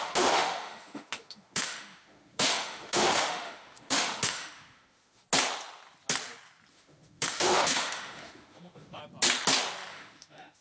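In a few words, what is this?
revolver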